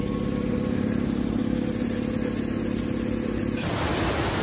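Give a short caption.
Quincy QT-5 5 hp piston air compressor running steadily under its electric motor, a loud even mechanical drone with a pumping rhythm.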